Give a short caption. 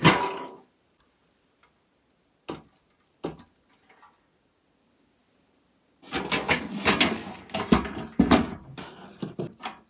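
Hands handling tools and a heavy sheet-metal toy truck.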